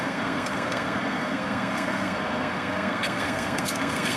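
Steady low hum inside a car, with a few faint clicks about three and four seconds in.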